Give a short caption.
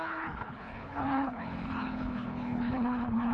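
Porsche 997 GT3 rally car's flat-six engine at full throttle, revving hard through the gears.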